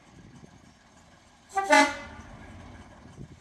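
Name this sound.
diesel railcar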